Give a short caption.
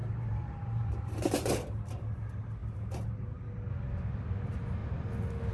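Steady low rumble of outdoor background noise.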